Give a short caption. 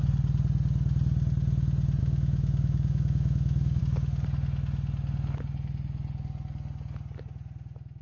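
A 1972 Fiat 500 L's air-cooled two-cylinder engine idling steadily through an Alquati aftermarket exhaust, heard close at the tailpipe.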